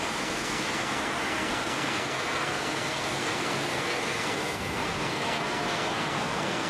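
Airbus A320neo's Pratt & Whitney PW1100G geared turbofans on approach, passing low overhead with gear down: a steady rush of engine and airflow noise with a faint high whine.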